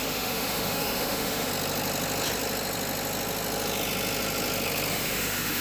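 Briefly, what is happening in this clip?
Heavy-machinery engine sound running steadily.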